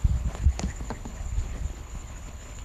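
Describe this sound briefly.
Footsteps and handling bumps from a hand-held phone carried along a rice-field path.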